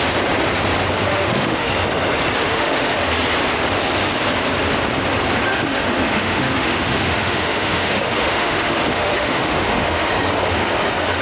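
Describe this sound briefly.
Double-stack intermodal container train rolling past steadily: continuous noise of steel wheels running on the rails, with a faint high wheel squeal now and then.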